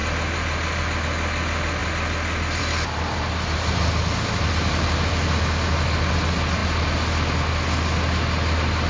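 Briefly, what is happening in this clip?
Fire engines' diesel engines running at a fire scene, a steady low drone with a broad noise over it, shifting abruptly a few times where the shots change.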